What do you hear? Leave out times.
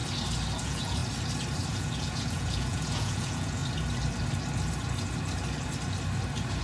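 Pork belly slab deep-frying in a wok of hot oil: a steady sizzling hiss with fine crackles.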